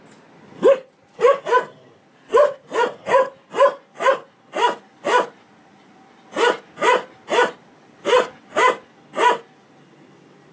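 A large shepherd-type dog barking at a running washing machine: about ten sharp barks a second or so in, a short pause, then about six more, ending a little before the close.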